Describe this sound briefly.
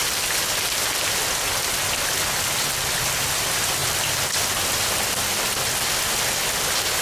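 Steady rain: a dense, even hiss of falling rain with fine ticks of individual drops.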